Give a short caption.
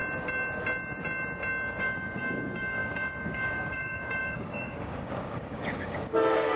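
Diesel freight locomotive's multi-chime air horn sounding several blasts as the train approaches.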